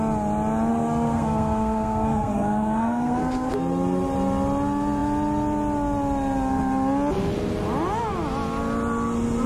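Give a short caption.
Sport motorcycle engine held at steady high revs through a long wheelie, its pitch wavering slightly as the throttle is worked.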